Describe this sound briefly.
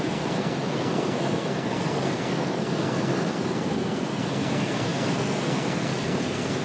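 Helicopter in flight heard from inside the cabin.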